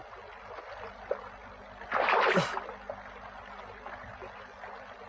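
Water lapping gently at the shore, with a sudden splash about two seconds in as a fish is jerked out of the water on a fishing line.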